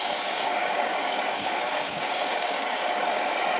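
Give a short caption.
Homemade wood lathe running with a turning chisel scraping the spinning wooden piece: a steady rasping over the lathe's constant hum.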